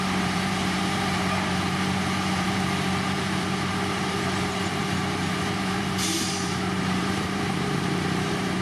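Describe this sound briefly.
Heavy diesel road-building machinery running steadily, a constant low drone.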